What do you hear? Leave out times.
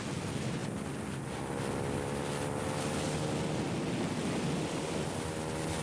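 Trail motorcycle engine running on the road, its pitch rising and falling repeatedly with the throttle, over a steady rush of wind and road noise.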